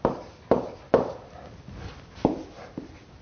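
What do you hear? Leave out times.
A stylus writing on a tablet: a string of sharp, irregularly spaced clicks as the pen tip taps down stroke by stroke, with faint scratching between them.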